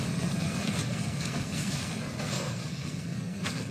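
Rumbling roar of a mudslide's debris flow as mud, water and wreckage rush downhill, with a few sharp knocks of debris striking.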